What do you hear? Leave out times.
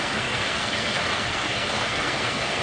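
Small waterfall spilling over rock ledges into a pool: a steady, even rush of falling water.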